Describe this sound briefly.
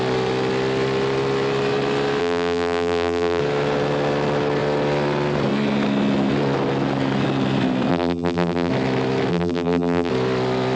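Vehicle engine running steadily on a downhill road.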